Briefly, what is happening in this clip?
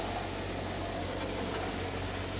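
Hopper-model grain thresher running steadily: a continuous mechanical drone over a low, even hum, with no change in speed.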